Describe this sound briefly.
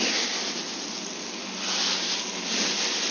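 Oiled hands gliding and pressing over bare skin of the lower back.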